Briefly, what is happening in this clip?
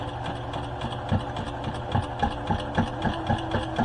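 Domestic sewing machine with a walking foot stitching slowly through thick layers of kitchen towel and scarf fabric: even needle strokes over the motor's hum, the machine struggling a little with the bulk.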